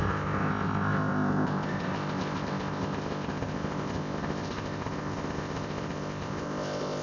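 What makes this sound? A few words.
race car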